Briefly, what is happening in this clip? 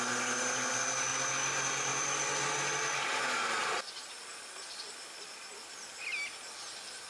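Engines of vehicles driving past hum steadily under a constant chorus of insects.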